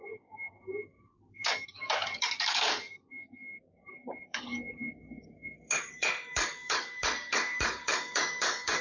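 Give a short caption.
A hammer striking metal in bursts of quick, regular blows, each with a short metallic ring.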